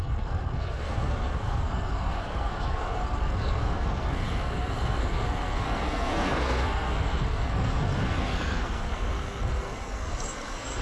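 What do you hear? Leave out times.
Wind and road noise rushing over an action camera's microphone while riding a road bike, a steady low rumble.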